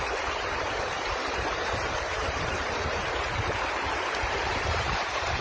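Shallow river water flowing over stones: a steady rushing, with occasional low rumbles.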